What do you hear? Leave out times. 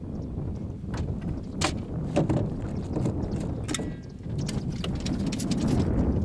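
Wind rumbling on the microphone.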